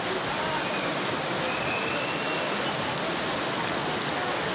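A small waterfall sheeting down a wet rock face: a steady rush of splashing water.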